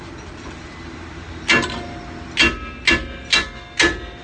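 Floor jack being pumped: seven sharp metallic clicks, each with a short ring, about two a second, starting nearly one and a half seconds in. The jack is raising the rear suspension to line up the new strut's mounting bolt.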